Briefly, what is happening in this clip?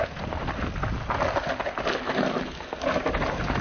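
Wind buffeting the microphone and an enduro bike clattering over rough, stony trail: a continuous rumbling noise that swells and dips with the terrain.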